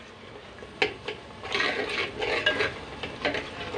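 Metal spoon stirring a thick mashed turnip-and-spinach curry in a clay pot, scraping and knocking against the pot several times, with one sharp click about a second in. This is the final fry (bhuna) of the dish.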